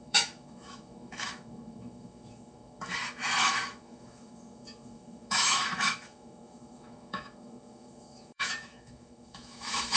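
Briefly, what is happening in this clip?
Chef's knife on a bamboo cutting board.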